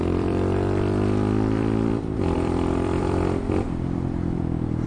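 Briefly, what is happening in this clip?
Honda Grom's small single-cylinder engine running under way.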